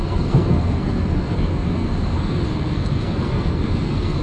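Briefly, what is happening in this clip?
Steady rumble of a moving electric passenger train heard from inside the carriage.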